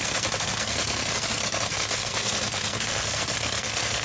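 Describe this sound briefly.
Top Fuel dragster's supercharged nitromethane V8 running in a warm-up. It starts smoother with its pitch rising slightly.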